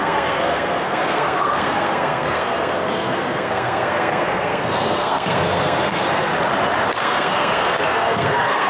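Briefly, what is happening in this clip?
Badminton play in a large, echoing hall: sharp racket hits on the shuttlecock, footfalls and short shoe squeaks on the wooden court, over steady background chatter from spectators.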